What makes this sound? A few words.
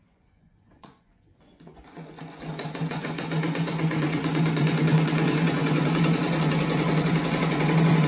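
sewing machine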